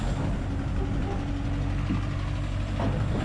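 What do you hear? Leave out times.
Garbrick Merry Mixer scrambler ride starting up and spinning: its drive machinery starts abruptly and runs with a steady low hum, under a rushing noise and occasional knocks from the moving ride.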